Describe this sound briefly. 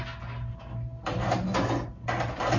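Sewing machine stitching a straight stay stitch in short runs, with pauses and small clicks between as the fabric is turned at the point of the V.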